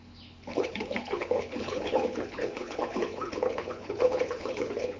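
Bubbling of air blown through a drinking straw into water in a plastic bottle, one long breath out as a breathing exercise. It starts about a second in and stops just before the end.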